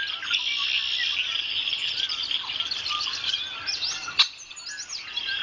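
Dense chorus of many birds chirping and calling, with one sharp click about four seconds in; the chorus cuts off abruptly shortly before the end.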